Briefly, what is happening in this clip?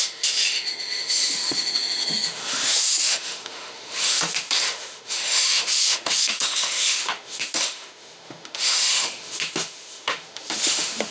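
Air hockey pucks and mallets being hit about on the table, irregular clacks and knocks of hard plastic, with pucks striking the pile of plastic toys blocking the goal. A steady low hum runs underneath.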